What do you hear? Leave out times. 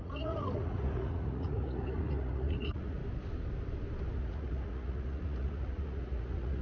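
Steady low rumble and hiss of an airport moving walkway running amid terminal background noise.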